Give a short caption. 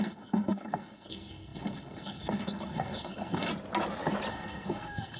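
Chopped watermelon scraped off a wooden cutting board with a knife, the pieces dropping into a large plastic jar of water and ice, with irregular scrapes, knocks and plops.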